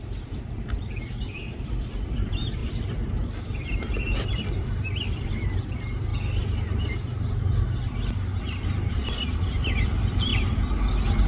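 Songbirds chirping over a low rumble that grows steadily louder: a freight train approaching out of sight.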